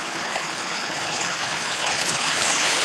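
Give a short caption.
Model trains running on a layout.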